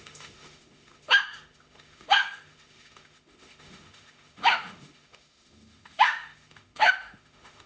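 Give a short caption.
Golden retriever puppies barking while they play.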